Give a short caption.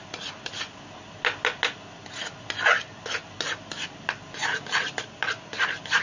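Metal spoon scraping and stirring a thick glutinous rice flour paste in a small aluminium pot, in quick irregular strokes.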